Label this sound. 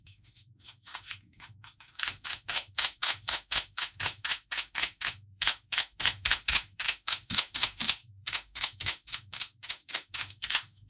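tapping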